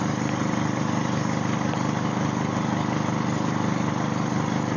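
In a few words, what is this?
boat engine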